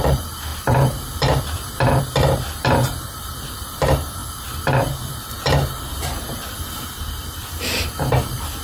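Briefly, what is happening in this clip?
A series of light knocks and taps from handling kitchen things at the counter and stove, about a dozen in quick succession.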